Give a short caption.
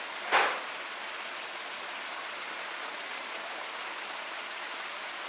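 Steady hiss of background noise.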